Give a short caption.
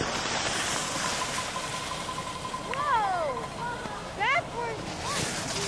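Distant voices of spectators, with several swells of hissing, rushing noise.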